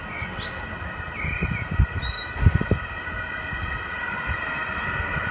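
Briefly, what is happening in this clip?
Distant emergency-vehicle sirens sounding as a steady set of high tones.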